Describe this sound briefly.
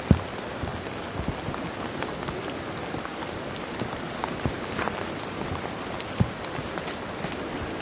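Rain falling.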